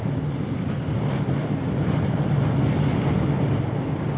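Wind noise on the microphone and rushing water, with a low steady drone underneath.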